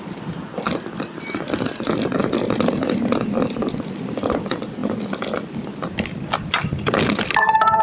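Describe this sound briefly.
Bicycle rolling fast over tiled paving, clattering and rattling over the joints, with street traffic passing.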